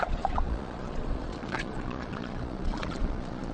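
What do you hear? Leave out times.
Rubber boots wading through shallow seawater over stones, with irregular splashes and sloshes as the feet move through the water.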